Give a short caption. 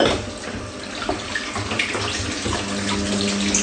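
Water running from a tap into a stainless steel kitchen sink, with scattered clinks.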